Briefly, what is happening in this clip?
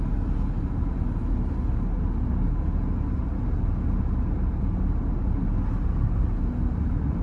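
Steady low rumble of a car driving along a country road, engine and tyre noise heard from inside the cabin.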